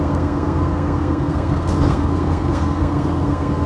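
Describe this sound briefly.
City route bus's diesel engine running steadily, heard from inside the passenger cabin, with a faint steady whine above the engine sound.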